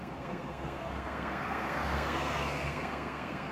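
A motor vehicle passing by: its rumble and road noise swell to a peak about two seconds in, then fade.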